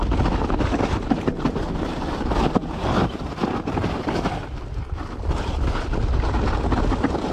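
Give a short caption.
Mountain bike descending a loose rocky trail: tyres crunching and skidding over gravel and stones, with frequent sharp knocks and rattles from the bike, over a steady low rumble of wind on the microphone.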